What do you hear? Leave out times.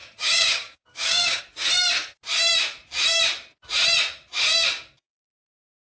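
Red squirrel calls.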